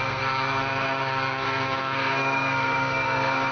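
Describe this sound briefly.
Homemade quadcopter's four electric motors and propellers buzzing in a hover, a layered whine of several steady pitches.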